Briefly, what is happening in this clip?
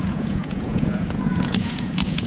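Wood campfire burning.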